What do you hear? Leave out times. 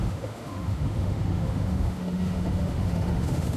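Engine and road noise of a vehicle driving through city traffic, steady apart from a few brief dips.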